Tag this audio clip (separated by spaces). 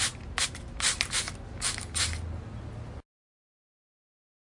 water spray bathroom bath Barber bottle